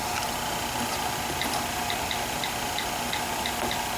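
iPad on-screen keyboard key clicks as a password is typed: a quick run of about eight light ticks, a few per second, starting about one and a half seconds in.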